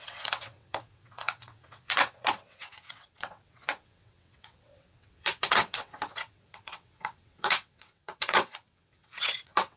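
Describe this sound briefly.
Plastic snaps, clicks and short scrapes as a tablet's plastic back shell is pried apart by hand, its clips letting go; the sounds come one after another at uneven intervals, some sharp and loud.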